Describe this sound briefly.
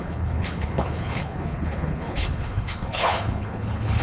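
Sparring footwork scuffing and shuffling on the ground.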